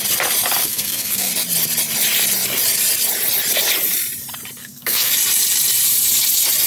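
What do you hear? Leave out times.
Chief steam cleaner hissing as it blasts steam from its nozzle.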